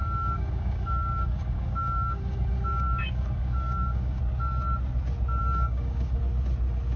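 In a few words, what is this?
backhoe loader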